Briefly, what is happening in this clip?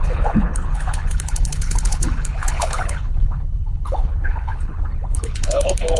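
A fishing reel being wound in against a fish on a hard-bent boat rod, its fast ticking coming in several short runs over a steady low rumble.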